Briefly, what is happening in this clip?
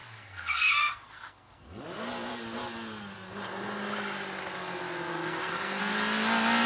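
Renault Clio rally car's engine revving hard, its pitch climbing and dropping again and again as it accelerates and shifts gear through a tarmac stage.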